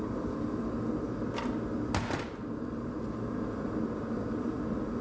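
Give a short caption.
Scattered clinks and knocks of small metal parts being handled and tossed while a light fixture is dismantled for scrap.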